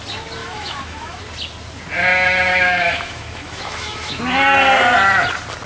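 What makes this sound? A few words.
sheep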